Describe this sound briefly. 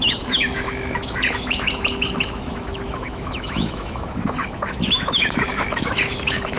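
Ducks calling among chirping birds, with many short, high calls scattered throughout.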